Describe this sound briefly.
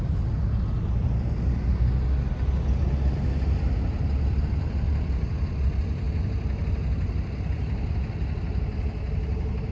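Steady city traffic noise: a continuous low rumble of cars and buses passing on nearby streets.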